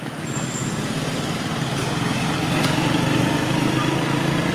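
Steady low rumble of a motor vehicle's engine, growing slightly louder as it goes on.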